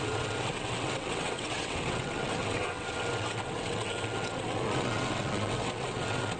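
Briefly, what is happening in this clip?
Heavy tracked demolition machine's engine running steadily while it crushes a wooden building, with wood cracking and splintering over the engine.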